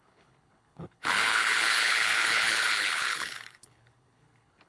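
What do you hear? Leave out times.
Cordless electric ratchet spinning out bolts holding the plastic undertray and fender liner.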